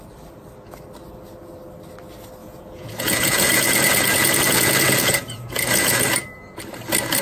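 Straight-stitch sewing machine running in short stop-start runs while stitching a small box through two layers of fabric. It is quiet for about three seconds, then stitches steadily for about two seconds, then gives two short bursts.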